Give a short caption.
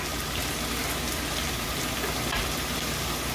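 Onions, sweet peppers, scallion and thyme sizzling steadily as they sauté in a pan. A utensil knocks against the pan a few times.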